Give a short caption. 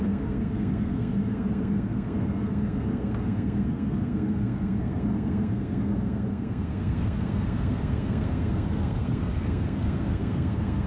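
Steady, loud drone of a Boeing 787-9 heard from inside the economy cabin during the climb: engine and airflow noise.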